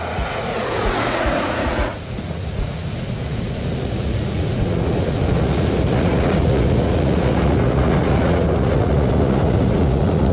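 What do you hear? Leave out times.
A large bundle of sparklers burning with a loud, steady rushing hiss. The level and tone change abruptly a few times.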